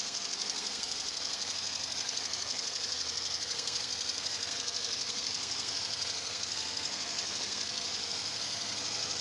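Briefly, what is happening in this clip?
Tajima multi-head embroidery machine stitching, its rows of needle heads making a fast, steady mechanical clatter with a high hiss over it.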